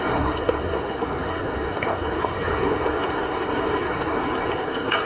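Bread-potato balls deep-frying in hot oil, a steady quiet sizzle and bubble. Two sharp taps near the end.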